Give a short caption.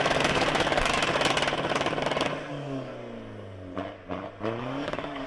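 A car engine revving hard.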